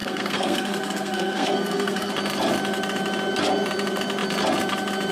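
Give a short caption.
Desktop laser engraver's stepper-driven head sweeping back and forth as it engraves wood.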